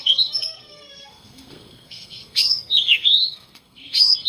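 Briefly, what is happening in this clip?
A black-breasted oriental magpie-robin (kacer dada hitam) singing a long run of quick, varied whistled phrases that sweep up and down in pitch, in bouts separated by short pauses.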